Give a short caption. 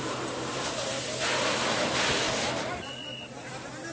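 Steady loud rushing hiss of a fire hose spraying water onto a burning shop, with voices underneath.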